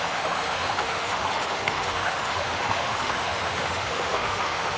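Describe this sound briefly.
Shallow creek running over a rocky bed: a steady, unbroken rush and babble of water.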